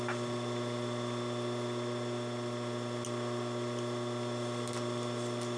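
A steady low electrical hum, with a few faint clicks of small scissors snipping loose threads.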